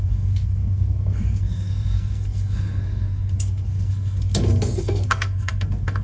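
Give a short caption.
Socket ratchet clicking as a bell-housing bolt is run in, in runs of quick clicks, over a steady low hum.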